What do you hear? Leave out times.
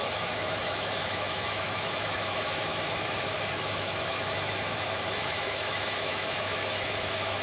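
Steady, loud drone of shipyard machinery: an even hiss over a low constant hum.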